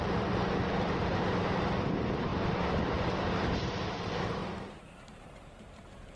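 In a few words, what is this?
diesel locomotive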